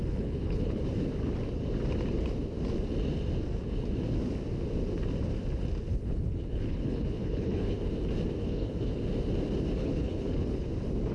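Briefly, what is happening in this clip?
Wind buffeting a helmet-mounted camera's microphone at downhill mountain-bike speed, mixed with the rumble of tyres rolling over a rough dirt trail.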